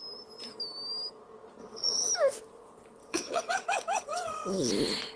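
A toy poodle whining: a thin high whine early on, a falling whine about two seconds in, then a quick run of short whimpering yips and louder cries in the second half. It is the sulking protest of a dog being told goodbye.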